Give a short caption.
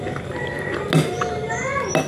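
Metal spoon clicking against a ceramic bowl several times.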